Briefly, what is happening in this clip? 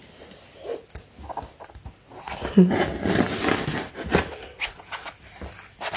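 Soft rustling and scraping of 25-day-old puppies being handled and scrambling about on their bedding.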